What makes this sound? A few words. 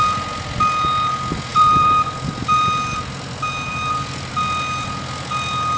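reversing alarm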